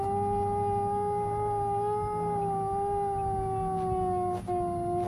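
Twin electric ducted fans of an RC A-10 model whining steadily at high power in flight. The pitch eases slightly lower as the throttle comes back. The sound cuts out briefly twice near the end.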